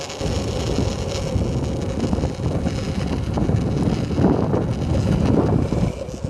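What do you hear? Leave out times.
Longboard wheels rolling over pavement, a steady rumble mixed with wind buffeting the microphone.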